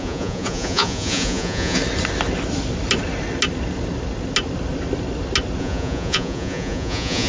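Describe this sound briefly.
About ten sharp, separate clicks at irregular intervals as the front-panel controls of a Midland Alan 78 Plus Multi CB radio are worked to switch it to CEPT FM channel 31.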